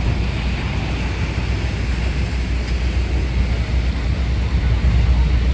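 Steady city street noise: a constant low traffic rumble with an even hiss over it.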